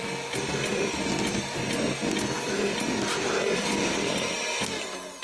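Electric hand mixer running, its beaters churning flour into cake batter in a plastic bowl; the sound dies away about four and a half seconds in.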